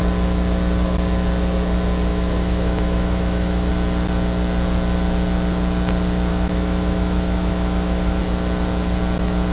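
Steady electrical mains hum: a low buzz of several even tones held over a faint hiss, unchanging throughout.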